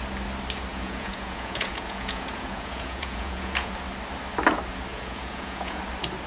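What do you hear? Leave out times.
Kitchen knife cutting a block of cheese into small squares: a few light, irregular taps as the blade comes down.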